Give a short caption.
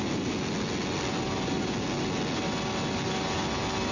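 Model airplane's motor running steadily in flight, its faint whine under heavy wind rush on the onboard camera's microphone.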